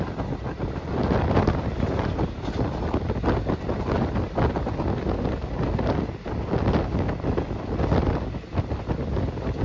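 Wind buffeting a phone's microphone: a loud, uneven rumbling rush that swells and dips without a break.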